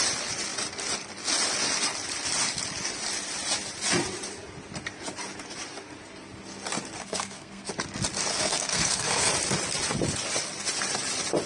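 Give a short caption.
Clear plastic wrapping crinkling and rustling in irregular bursts as it is handled and pulled off packed fan parts, with scattered light knocks.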